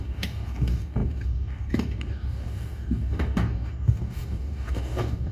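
Cardboard shipping box being opened by hand: packing tape cut and the cardboard flaps pulled apart, giving a string of irregular sharp rustles and knocks, with a steady low hum underneath.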